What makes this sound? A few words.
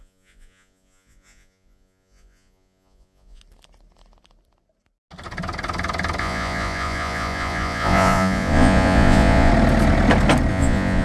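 tractor engine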